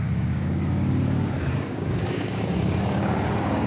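A loud engine running steadily, swelling again near the end before fading away.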